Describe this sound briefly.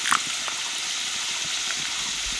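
Steel spoon stirring a wet paste of yoghurt and ground spices in a ceramic bowl.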